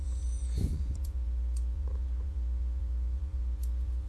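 Steady low electrical hum on the microphone. A few faint clicks, typical of a computer mouse being used, and a brief low bump about a second in.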